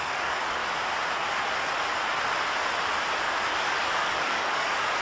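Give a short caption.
A huge stadium crowd applauding.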